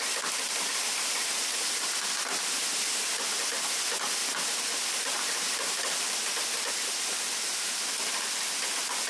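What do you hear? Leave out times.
Irregular light metallic clicks and clinks of a wrench and bolts on steel brake-booster mounting brackets at a car's firewall, with a couple of duller knocks, over a steady hiss.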